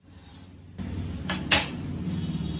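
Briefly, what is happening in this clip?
Light clicks and knocks of kitchen utensils being handled.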